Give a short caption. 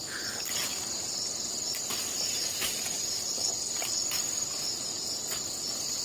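A steady, high-pitched chorus of insects trilling in the vegetation, with a few faint clicks and rustles scattered through it.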